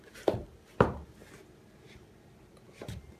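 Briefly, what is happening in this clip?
Oversized men's leather dress shoes knocking and scuffing on a rug-covered wooden floor under a toddler's shuffling steps: scattered irregular thumps.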